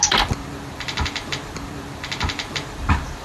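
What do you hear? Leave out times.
Sparse faint clicks and taps.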